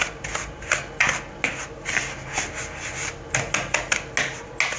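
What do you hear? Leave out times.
Wire whisk stirring a crumbly mix of semolina, oil and chopped olives in a bowl.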